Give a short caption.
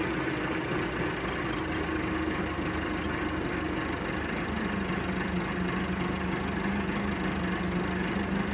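Massey Ferguson 390T tractor engine idling, heard from inside the cab, with a rumbling noise.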